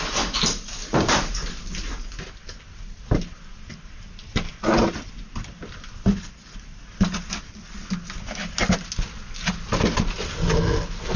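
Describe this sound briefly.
Irregular scuffs and knocks of shoes and hands on rock as a person clambers down a narrow cave passage on a rope, with heavy breathing from the effort.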